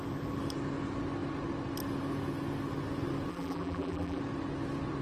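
A steady hum with an even hiss, like a running fan or appliance. Two faint ticks about one and two seconds in.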